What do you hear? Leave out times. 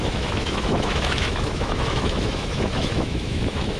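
Wind buffeting the microphone over the steady rumble of a mountain bike rolling fast down a loose dirt and gravel trail.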